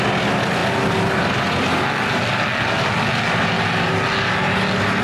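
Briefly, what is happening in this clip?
Several dirt-track stock car engines running together as the cars circle the oval, a steady loud drone whose pitch rises and falls gently as they go around.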